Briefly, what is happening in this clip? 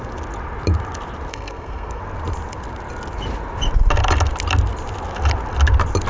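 Scattered sharp clicks and taps of a greenfinch pecking and husking seed from a dish on a wooden bird table, over a low outdoor rumble that swells and fades.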